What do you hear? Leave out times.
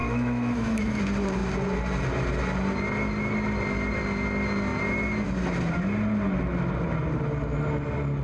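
Rallycross race car's engine heard on board at racing speed, its pitch climbing and dropping again and again as it accelerates, shifts gear and lifts for corners.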